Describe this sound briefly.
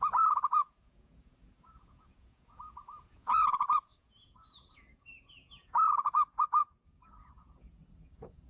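Zebra dove (local perkutut) cooing.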